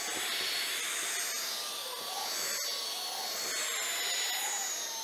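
Cordless stick vacuum running with its motorized carpet roller head, a steady high-pitched motor whine over rushing air, as it sucks up thick cross-cut paper confetti from a rug. A couple of short sharp clicks come through about halfway in.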